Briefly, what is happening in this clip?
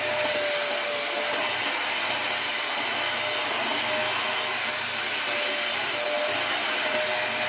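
Upright carpet cleaner running steadily as it is pushed back and forth over a rug, its suction motor giving a continuous rushing sound with a steady whine.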